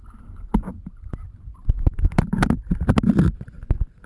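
Waterproof action camera being handled as it comes out of a swimming pool: a run of sharp knocks and clicks on the housing with water sloshing and rumbling against it, busiest about halfway through.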